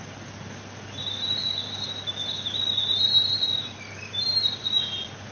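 A high, wavering whistle-like squeal that starts about one and a half seconds in and stops near the end, over a steady low hum.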